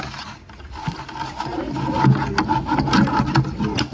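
Thin black ash splints rubbing, scraping and clicking irregularly as they are handled and woven into a basket, over a low steady hum.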